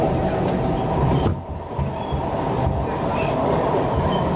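Siemens C651 metro train running at speed on its elevated track, heard from inside the car: a steady low rumble of wheels and running gear, with a brief drop in the noise about one and a half seconds in.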